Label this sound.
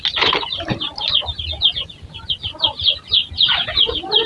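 spoon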